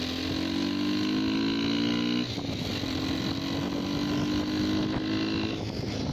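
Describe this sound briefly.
Yamasaki Sky 72cc moped engine running under way.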